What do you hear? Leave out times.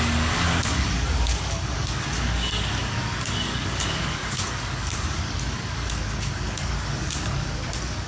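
Hands plucking basil leaves from their stems, the stems giving small sharp snaps at irregular intervals, with leaves rustling. A low steady rumble runs underneath.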